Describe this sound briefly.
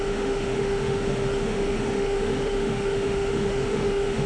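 Hot-air rework station blowing steadily over a logic board, a constant rush of air with a steady hum, while it heats an LP8550 backlight driver chip to desolder it.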